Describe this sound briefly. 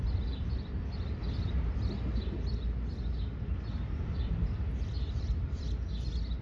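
Small birds chirping, many short high calls in quick succession, over a steady low rumble from a freight train moving off into the distance.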